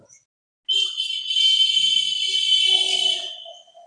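A high, steady insect buzz, starting about a second in and fading out near the end.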